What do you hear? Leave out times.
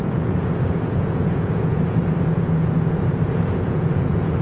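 Steady running noise inside a moving rubber-tyred Montreal Metro car: an even low drone with a hum, unchanging throughout.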